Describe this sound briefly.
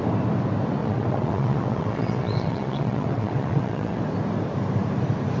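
Steady low outdoor background rumble.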